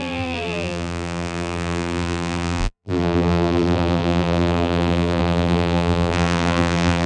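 Small waterfall pouring over rocks into a pool, a steady rush of water. It breaks off for an instant about two and a half seconds in, and from about five and a half seconds in it turns louder and hissier, right under the falling water.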